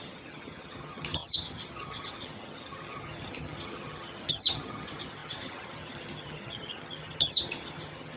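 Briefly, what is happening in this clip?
Female white-eye (pleci) calling.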